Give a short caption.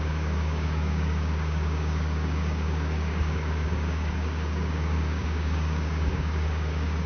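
Steady low machine hum with an even hiss over it, like a fan or air-conditioning unit running, with a couple of faint knocks.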